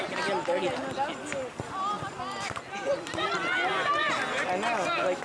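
Overlapping voices of players and spectators calling out across the field, none of the words clear, with a few sharp knocks in between.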